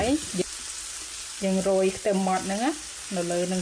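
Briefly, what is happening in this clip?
Maitake mushrooms sautéing in a nonstick frying pan: a steady sizzle with a spatula stirring. A person's voice comes and goes in several short stretches over it.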